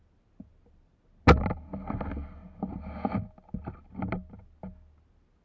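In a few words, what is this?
splashing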